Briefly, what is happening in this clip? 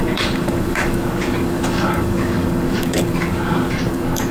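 Small sharp metallic clicks of tweezers and watch parts as the winding stem is released and pulled out of a quartz chronograph movement.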